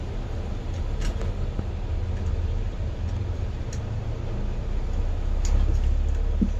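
A few sharp, separate clicks of small metal parts being handled inside an aluminium amplifier housing as a replacement IC is fitted, over a steady low hum.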